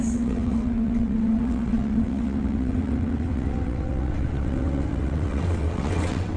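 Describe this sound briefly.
Alexander Dennis Enviro200 single-deck bus running. Its engine and driveline drone and whine.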